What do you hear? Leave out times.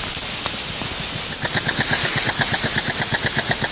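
Common hedgehog snuffling with its nose in the leaf litter.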